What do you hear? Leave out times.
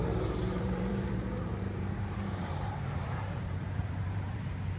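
1978 Ford LTD's V8 running through a straight-piped true dual exhaust with no mufflers.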